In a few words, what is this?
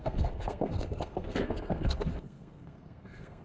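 horse hooves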